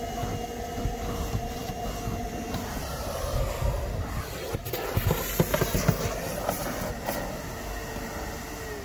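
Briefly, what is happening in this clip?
Canister vacuum cleaner running steadily, its hose nozzle sucking up pet hair from the carpet under a car's rear seat.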